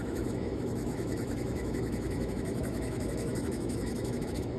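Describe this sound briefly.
Chalk pastel scratching across paper and fingertips rubbing the powdery pastel into it, over a steady low room noise.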